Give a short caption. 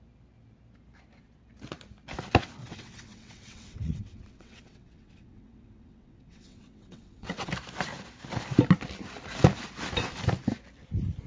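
Plastic packaging bags being handled and rustled in a cardboard box during an unboxing, in irregular bursts with small knocks.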